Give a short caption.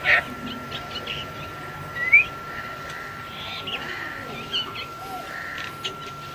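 Alexandrine parakeet making short calls and chirps.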